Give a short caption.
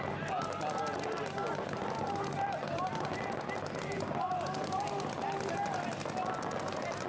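Paintball markers firing in rapid, continuous strings, several guns at once, with voices shouting over the shooting.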